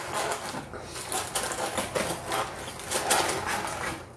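Paper liner and plastic wrapping in a fried-chicken box crinkling and rustling as they are handled: a quick, dense run of crackles.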